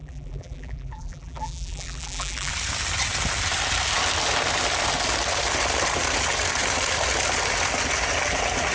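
Water gushing out of a fire truck's open tank discharge valve and splashing onto the wet ground as the tank is drained. It starts about one and a half seconds in and builds to a steady rush.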